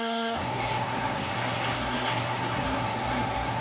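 Pneumatic air scribe buzzing steadily as it chips rock matrix away from fossil dinosaur bone, with a low hum under it. It sets in about half a second in.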